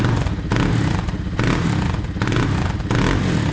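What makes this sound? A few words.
dirt bike engine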